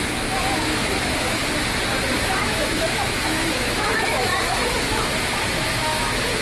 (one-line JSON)
{"title": "Pingxi District, New Taipei City - Waterfall", "date": "2012-11-13 14:36:00", "latitude": "25.05", "longitude": "121.79", "altitude": "185", "timezone": "Asia/Taipei"}